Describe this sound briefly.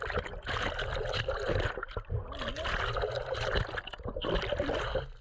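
Water splashing and gurgling around a camera held at and below the water surface, with many sharp splashes in quick succession.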